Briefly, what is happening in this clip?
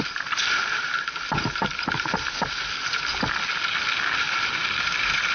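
Mountain bike descending a rough, muddy singletrack, heard from a handlebar-mounted camera.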